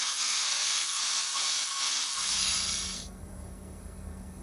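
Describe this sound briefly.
Angle grinder cutting steel: a loud, steady high hiss of the disc in the metal.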